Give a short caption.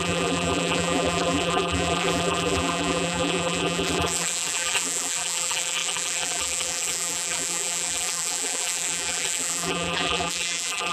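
Electric scroll-bending machine running, its rotating die curling a square steel bar into a scroll.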